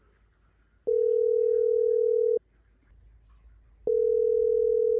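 Telephone ringback tone of an outgoing call ringing before it is answered: two identical steady tones, each about one and a half seconds long, with a pause of about the same length between them.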